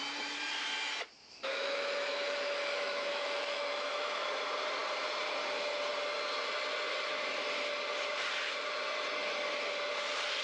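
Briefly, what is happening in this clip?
Electric motor of a car-interior cleaning machine running steadily with a whine.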